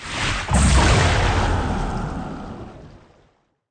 Water Elemantal Magic Skill
elemantal, game-sound, magic, magical, magician, rpg, skill, spell, water, wizard